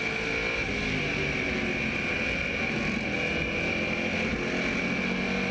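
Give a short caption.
SK Modified race car's V8 engine at racing speed, heard from the car's onboard camera. Its pitch climbs and drops again and again as it accelerates and lifts, with a steady high whine over it throughout.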